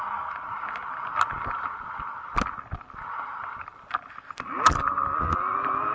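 Ride noise on a fat-tire e-bike: a steady rush with several sharp knocks and rattles. About four and a half seconds in, a motor tone comes in and rises in pitch.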